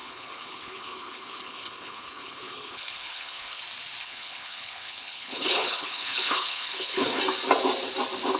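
Mushroom, pea and tomato masala sizzling faintly and steadily in a covered steel pan; about five seconds in, the uncovered pan sizzles louder as a wooden spatula stirs and scrapes through it.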